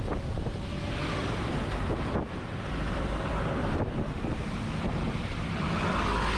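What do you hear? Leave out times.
Wind buffeting the microphone, with low road rumble, while riding in an open-sided electric bike.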